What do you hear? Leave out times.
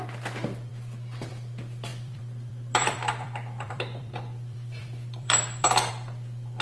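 Steel socket and wrench clinking and clanking against the front wheel hub while the 35 mm axle nut is loosened. Scattered clicks.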